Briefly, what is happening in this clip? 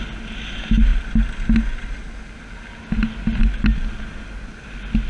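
Mountain bike being ridden down a rough freeride trail, heard up close: irregular knocks and rattles as the bike takes bumps and drops, over a hiss of rolling tyres and wind that comes and goes.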